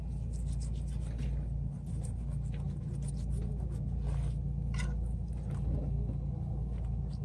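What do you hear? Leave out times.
A steady low rumble, with small scraping and tapping sounds scattered through it from a knife working on a mullet on a plastic cutting board as the fish is filleted.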